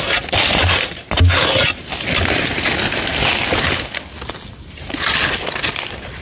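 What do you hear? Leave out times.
Dry, crumbly soil being scraped and dug out of a small hole by hand and with a digging tool: a crunching, rustling sound broken by a few dull thumps of the tool striking the ground.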